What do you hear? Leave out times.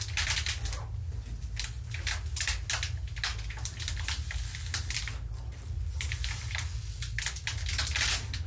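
Plastic bottles crackling and crunching as they are squeezed between the rollers of a historic laundry mangle, in irregular bursts.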